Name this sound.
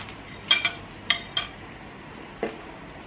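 cutlery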